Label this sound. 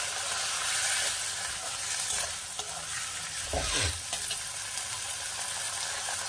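frying food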